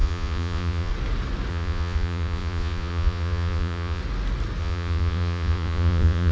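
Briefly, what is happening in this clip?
Heavy rain beating on a moving car's windscreen and roof, heard from inside the cabin, over a steady low rumble of the car on the wet road.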